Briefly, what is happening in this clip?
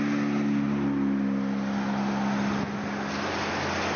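Road traffic passing close.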